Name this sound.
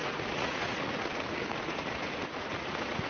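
rain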